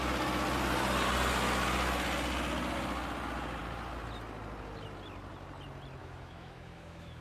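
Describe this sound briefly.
Mahindra Arjun Novo 605 DI-i tractor's turbocharged diesel engine running steadily under load as it pulls a cultivator through the soil.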